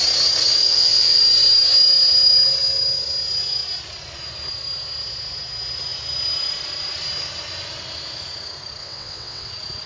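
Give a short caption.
KDS 450 electric RC helicopter at flying speed.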